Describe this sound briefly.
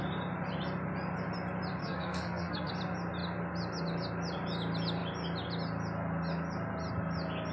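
Chicks peeping continuously in rapid, short high calls.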